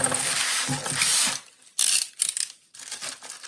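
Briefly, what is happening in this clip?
Bubble wrap crinkling and crackling as it is handled and its packing tape is cut with a craft knife.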